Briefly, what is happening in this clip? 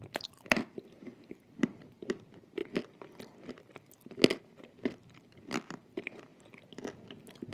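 Close-miked mouth sounds of someone eating a thick cream mixed with crunchy nut crumb: wet chewing and lip smacks broken by many irregular sharp crunches as the nut pieces are bitten.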